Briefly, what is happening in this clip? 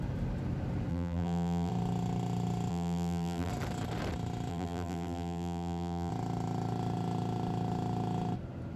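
Dodge Big Horn semi tractor's diesel engine and drivetrain running under way, heard from inside the cab.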